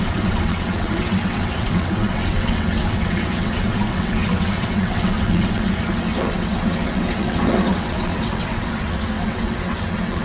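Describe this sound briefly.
Steady splashing of water from a garden fountain, spilling from an urn into a stone basin, over a steady low hum.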